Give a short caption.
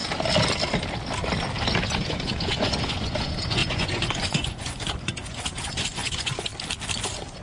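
Collected rubbish being shaken out of a bag into a wheelie bin: a continuous clatter of cans, bottles and bits of litter knocking and rattling against each other and the bin.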